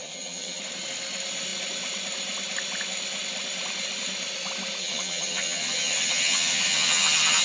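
BMW S38/M30 engine oil pump being run dry-started in a bath of oil, whirring steadily as it primes. A splashing hiss of oil spraying from its outlet builds up and grows louder from about six seconds in as the pump starts to deliver.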